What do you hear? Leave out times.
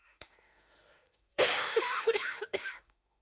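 A woman coughing.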